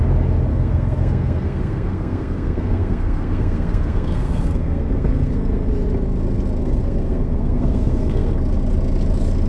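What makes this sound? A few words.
bus engine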